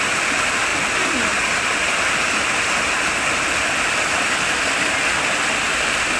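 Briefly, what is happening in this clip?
Flowing water rippling and rushing steadily, a continuous stream sound.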